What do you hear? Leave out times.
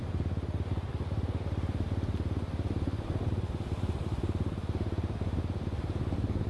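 Steady low rumble of a motor vehicle driving.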